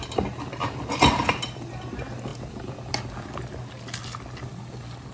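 Pot of spaghetti at a rolling boil, bubbling steadily, while a plastic pasta server stirs the noodles and knocks against the pot. The loudest knocks come right at the start and about a second in.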